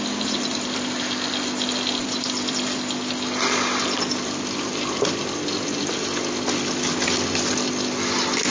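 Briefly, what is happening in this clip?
Small vivarium waterfall trickling steadily over a low hum.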